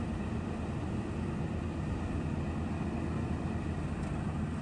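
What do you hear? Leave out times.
Maxxi Bimo 102L rice combine harvester running steadily as it cuts rice, its engine and harvesting machinery making a constant drone.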